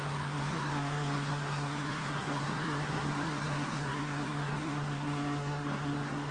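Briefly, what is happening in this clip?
Dairy-barn misting cooling fans running: a steady low hum over a broad rush of air.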